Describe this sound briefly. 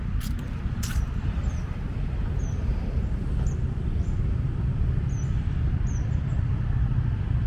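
Birds calling in trees.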